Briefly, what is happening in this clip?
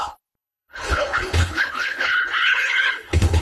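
People laughing loudly in rapid bursts.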